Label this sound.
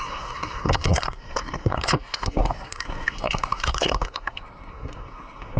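water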